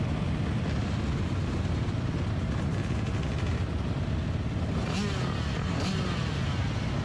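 Several dirt bike engines running together, a steady rumble with riders blipping the throttle into short revs in the second half.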